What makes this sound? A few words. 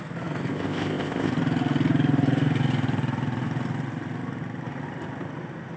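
vehicle engine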